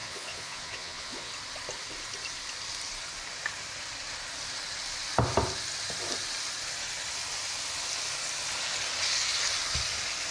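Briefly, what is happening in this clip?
Spinach sizzling in a hot nonstick frying pan while a spatula stirs it, knocking and scraping against the pan now and then.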